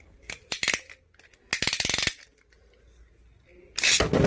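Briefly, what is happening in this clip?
Beyblade spinning tops in a plastic stadium give scattered short clicks and knocks as they hit each other and the walls.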